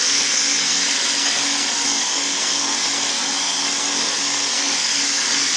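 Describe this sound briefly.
Electric-motor-driven corn cob grinding mill running steadily while grinding cobs into powder: a loud, even grinding rush over a steady motor hum.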